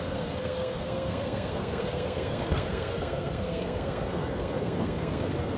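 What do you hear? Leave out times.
Large Komatsu hydraulic excavator's diesel engine running steadily, with a steady whine over a broad rushing hiss.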